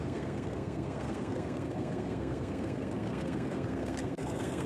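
Steady wash of floodwater with a faint engine hum from a homemade tractor hauling a sled of rice sacks through the flooded field; the hiss turns brighter about four seconds in.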